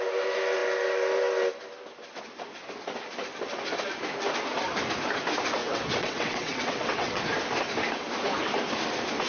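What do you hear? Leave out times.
Robert Dollar No. 3 steam locomotive's chime whistle blown in three blasts: two long ones.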